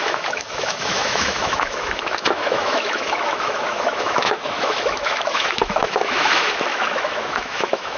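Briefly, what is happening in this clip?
Shallow stream water running over stones, with frequent sharp clacks of rocks knocking against each other and splashes as stones are lifted and moved by hand in the streambed.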